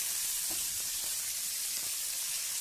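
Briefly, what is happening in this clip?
Tempering in hot oil: mustard and cumin seeds, crushed garlic and dried red chillies frying with a few crackles.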